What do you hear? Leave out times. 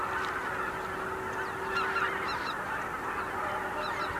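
A huge flock of greater white-fronted geese calling in flight: a dense, continuous chorus of overlapping honks.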